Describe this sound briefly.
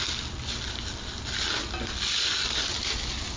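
Plastic cling wrap crinkling and rustling as it is peeled off risen bread dough.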